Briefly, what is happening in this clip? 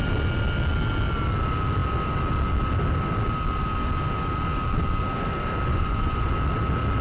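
Onboard audio from a Mini Talon FPV plane in flight: a constant wind rush over a steady whine from its SunnySky 1240kv brushless motor driving an 8x6 propeller. The whine's pitch shifts slightly a few times as the throttle changes.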